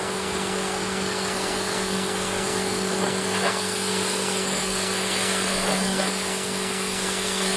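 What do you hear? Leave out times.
A machine motor running steadily with a constant hum over a loud, even hiss, with a few short clicks.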